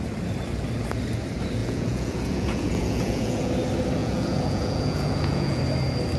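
A small pickup truck's engine running nearby, getting louder from about halfway through, over a steady low rumble.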